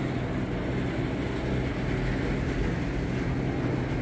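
Steady running noise of a moving vehicle: an even rumble with a constant low engine hum.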